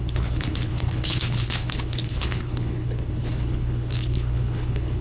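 Foil wrapper of a Pokémon booster pack crinkling as it is handled and opened, with a quick run of crinkles between about one and two and a half seconds in, over a low steady hum.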